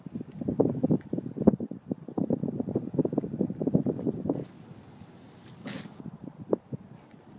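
Car tyres crunching over snow at low speed: a rapid, irregular crackle for about four seconds, then a short hissing rush about four and a half seconds in.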